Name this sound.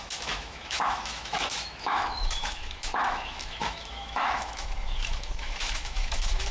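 chopping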